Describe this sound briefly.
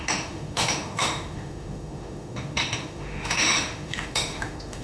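Metal spoon stirring and mashing tamarind pulp in water in a bowl, clinking sharply and repeatedly against the bowl's side.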